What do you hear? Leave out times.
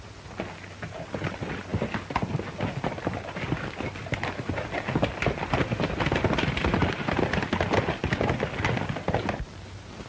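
Hooves of several horses being mounted and ridden off, a dense, irregular patter of hoof strikes that builds.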